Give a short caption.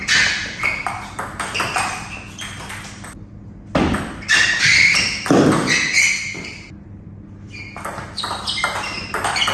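Table tennis ball clicking back and forth off the rackets and the table in quick rallies of several strokes each, with short pauses between points.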